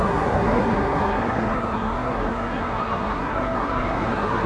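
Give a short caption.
VIA Rail passenger train of Renaissance cars approaching from a distance and running past below, a steady rumble that swells and fades slightly.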